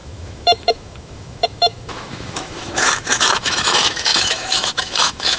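Cheap Prospector metal detector giving two short double beeps about a second apart, signalling metal in the ground. From about halfway on, a run of scratchy scraping and rustling, as of digging through dirt and grass.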